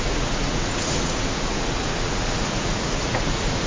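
Steady, even hiss of the recording's background noise, with two faint high squeaks about a second in and near the end.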